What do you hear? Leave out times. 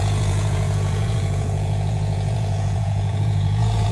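Tractor's diesel engine running steadily, a low even drone.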